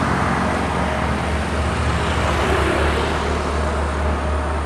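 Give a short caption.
Diesel coach buses and heavy trucks passing at speed on a highway: engine note and tyre noise swell as a coach goes by and fade as it pulls away.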